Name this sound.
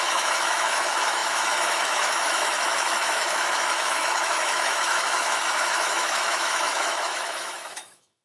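wood lathe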